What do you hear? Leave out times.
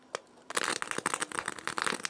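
Electric arc crackling and snapping where a copper rod fed by four batteries in series shorts through a computer motherboard, burning its copper planes.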